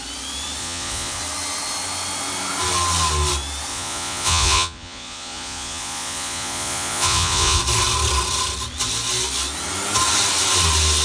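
Parkside PGS 500 A1 electric die grinder spinning a brass wire wheel brush against a welded steel tube, scrubbing off welding slag. The motor's whine builds up at the start, and the brush scrapes loudly in bursts as it is pressed onto the metal, with a brief dip about four and a half seconds in.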